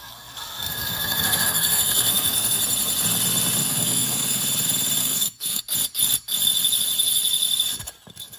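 Cordless DeWalt drill spinning a glass-and-tile arrowhead bit through a ceramic tequila bottle, a high grinding squeal as it finishes off a hole that has already broken through. About two-thirds of the way in it stops and starts in several quick bursts, runs again for about a second, then winds down near the end.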